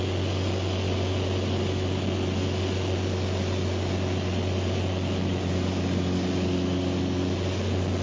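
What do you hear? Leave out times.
Light high-wing aircraft's piston engine and propeller droning steadily at a constant pitch, heard from inside the cabin.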